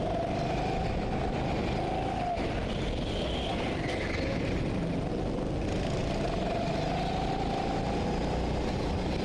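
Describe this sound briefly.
Go-kart engine heard from onboard the kart, loud.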